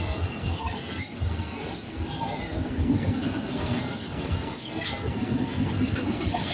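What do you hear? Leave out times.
Double-stack intermodal freight train's well cars passing close by: a steady rumble of steel wheels on the rails, broken by many irregular sharp metallic clanks.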